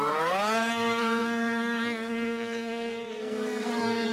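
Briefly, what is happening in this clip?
49cc two-stroke dirt bike engines revving hard.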